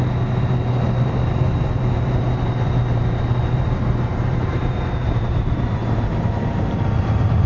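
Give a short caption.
Motorcycle engine running at a steady cruise along with rushing wind noise.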